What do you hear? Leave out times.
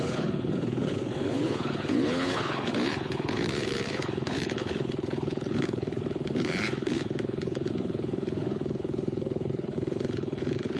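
Dirt bike engine running steadily.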